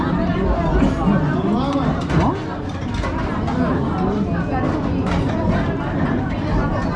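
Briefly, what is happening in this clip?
Many voices talking over one another in a busy, crowded restaurant dining room.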